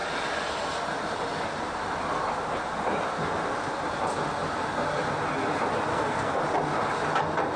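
Tram running along the track, a steady rumble that grows slowly louder, with a few sharp clacks of the wheels over the rails near the end.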